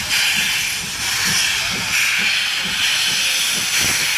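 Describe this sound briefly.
Steam tank locomotive working a passenger train past. A loud hiss of steam pulses in time with its exhaust.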